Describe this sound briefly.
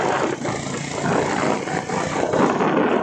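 Steady noise of a vehicle being driven along a road, with wind buffeting the microphone.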